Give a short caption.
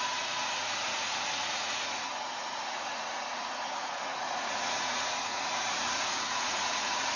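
Handheld hair dryer blowing steadily, a rush of air with a faint steady whine, its loudness shifting a little as it is aimed around.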